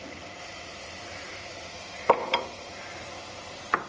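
Steady sizzling hiss of food frying, with a few short sharp clicks, two a little past halfway and one near the end.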